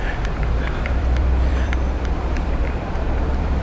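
Steady low rumble with faint scattered clicks: outdoor background and handling noise on a body-worn camera's microphone, carried while walking. The rumble grows a little stronger about a second in.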